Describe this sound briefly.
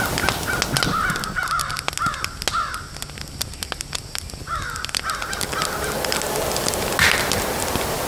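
Small campfire crackling with scattered sharp pops.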